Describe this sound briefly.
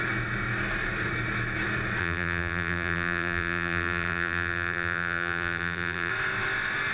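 Race car engine heard from inside the cockpit, running hard at racing speed, its note rising and falling gently through the turns of the oval.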